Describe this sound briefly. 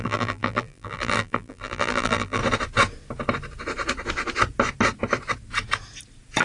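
Small metal file scraping in quick repeated strokes across a wooden board, scoring grooves to distress the wood for an aged look.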